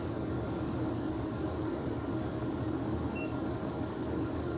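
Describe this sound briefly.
Steady hum of CT scanner equipment and ventilation in the control room.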